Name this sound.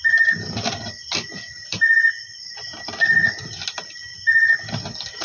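knife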